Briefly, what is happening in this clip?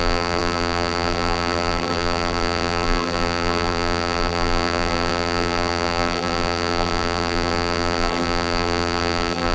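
Countertop blender running at a steady speed, blending the soaked chilies; a constant motor whine rides over a loud, even rush with no change in speed.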